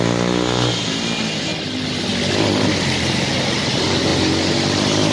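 A motor vehicle's engine running close by with a steady drone, loudest in the first second, over an even hiss of rain and tyres on a wet road.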